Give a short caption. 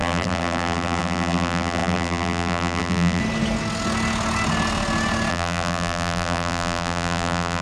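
Heavy diesel engine running steadily.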